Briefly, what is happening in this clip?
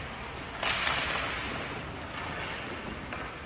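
Ice hockey play: sticks striking the puck and skate blades scraping the ice.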